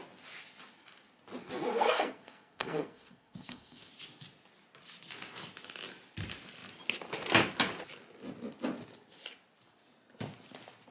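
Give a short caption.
Luggage zipper pulled in a series of short, uneven strokes while a bag is packed and closed, with handling noise between the pulls.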